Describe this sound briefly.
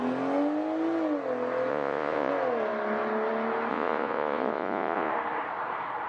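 BMW 335i/435i turbocharged inline-six running through an AWE Touring Edition exhaust with performance mid pipe, driving past under acceleration: the exhaust note rises in pitch and drops back at each upshift, loudest as the car passes close.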